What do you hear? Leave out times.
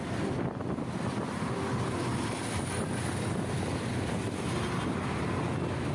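Auto-rickshaw engine running with a steady low drone, mixed with road and wind noise, heard from inside the open cabin while it drives through traffic.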